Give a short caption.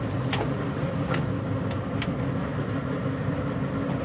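Boat engine running steadily at low speed, a continuous low hum, with a few short sharp clicks scattered through it.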